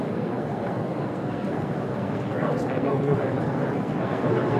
Sounds from the Moynihan Train Hall at New York Penn Station.
United States, 26 February 2022